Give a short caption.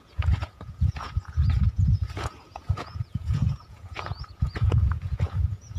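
Footsteps crunching over dry grass and lumpy soil at a walking pace, with irregular low rumbling on the phone's microphone and faint high chirps now and then.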